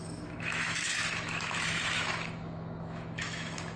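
Paper pages of a toy building-set instruction booklet being turned: a rustle lasting about two seconds with a few small clicks in it, then a shorter rustle near the end.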